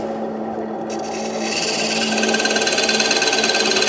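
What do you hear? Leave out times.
A few handling clicks and a wood lathe coming up to speed with a steady hum.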